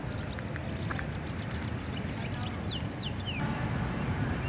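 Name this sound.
wind and birds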